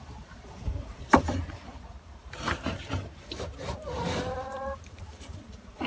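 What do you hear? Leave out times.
A small shovel scraping and knocking on the wooden floor of a chicken coop as droppings and straw are scooped out.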